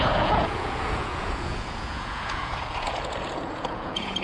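Wind rushing over the microphone as the Nanrobot LS7+ dual-motor electric scooter rides fast, with a steady motor whine that stops under half a second in. Near the end, rattling and clicking as the scooter goes over rough, stony ground.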